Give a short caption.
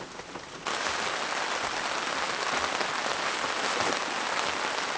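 Steady rain falling on a Minimal Works Shelter G tent.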